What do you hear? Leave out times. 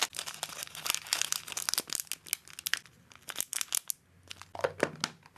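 Small clear plastic zip bags crinkling, with hard plastic containers clicking and tweezers and a spoon scraping through dry hamster snacks. The crinkling and clicking come in dense clusters with brief pauses.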